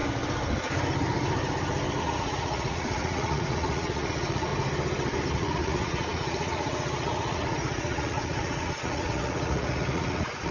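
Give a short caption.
MTZ walk-behind tractor's engine running steadily under load while its front blade pushes wet, heavy snow, with a few brief dips in the engine note.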